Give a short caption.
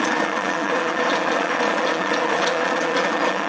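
Metal lathe running steadily while a twist drill in the tailstock chuck bores into the spinning workpiece: an even machine hum made of several steady tones.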